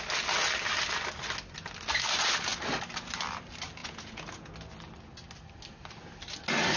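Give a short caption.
Aluminium foil and parchment paper crinkling and crackling as they are pressed and crimped over a baking dish, in long bursts with short pauses.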